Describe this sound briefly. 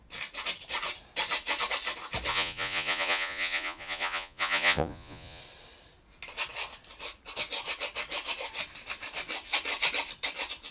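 A metal hand file rasping a piece of cuttlebone in quick back-and-forth strokes, grating it to powder.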